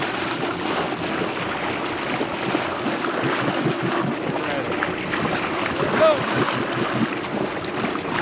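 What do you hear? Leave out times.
Steady wind on the microphone and water sloshing at a boat's side, with a low steady hum underneath.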